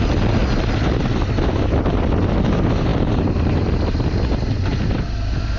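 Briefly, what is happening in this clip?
BMW R1200 GS motorcycle's boxer-twin engine running steadily as the bike rides up a loose dirt track.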